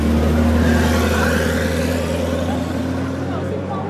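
Ferrari F40's twin-turbocharged V8 running steadily at low speed as the car passes close by, loudest about a second in and then slowly fading.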